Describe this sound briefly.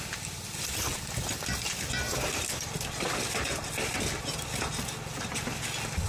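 Roofing work on a shingle roof.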